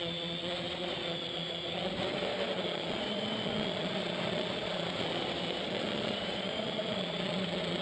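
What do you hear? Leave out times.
FPV quadcopter's electric motors and propellers whining in flight, heard from a camera mounted on the copter. The pitch rises and falls continually as it is flown hard.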